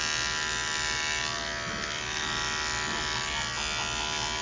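Wahl Arco cordless clipper running with a steady buzz, its 3/8-inch guard comb gliding through a poodle's leg coat as it clips.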